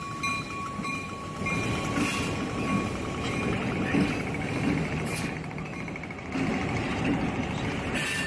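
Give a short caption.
Freight train passing through a level crossing.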